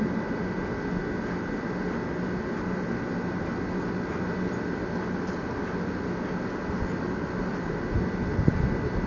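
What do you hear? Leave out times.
Corded electric hair clipper running steadily as it cuts hair.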